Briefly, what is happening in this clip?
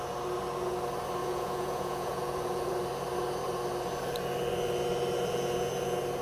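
KitchenAid Classic stand mixer running with its wire whisk, whipping heavy cream in a glass bowl: a steady motor whine with the whisk churning.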